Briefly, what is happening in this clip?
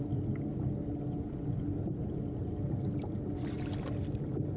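Steady low rumble of wind and water against a fishing kayak, picked up by a camera mounted on the boat.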